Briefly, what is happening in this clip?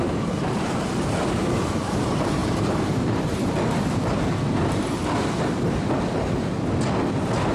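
A train crossing the steel railway bridge right beside the walkway: a loud, steady rumble with the clatter of wheels over rail joints.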